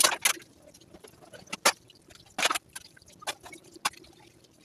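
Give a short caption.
Metal dishes and pots being washed by hand: irregular clinks and clanks as plates, bowls and pots are knocked together and set down, with some splashing water.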